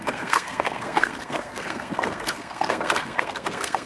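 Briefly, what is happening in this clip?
Small waves lapping and slapping against a plastic sit-on-top kayak's hull.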